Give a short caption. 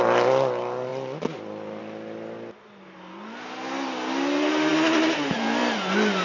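Rally car engines at full throttle in several separate passes, the pitch climbing and dropping sharply with upshifts and lifts off the throttle, along with tyre noise on snow. The first pass is a Subaru Impreza STI rally car.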